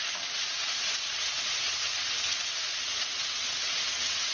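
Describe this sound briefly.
Chopped cabbage sizzling in a hot frying pan as it is stir-fried, a steady high hiss.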